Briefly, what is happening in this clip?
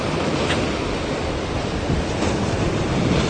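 Wind buffeting the microphone over a steady wash of sea waves.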